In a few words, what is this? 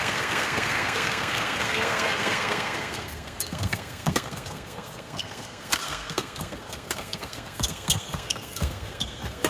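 badminton rally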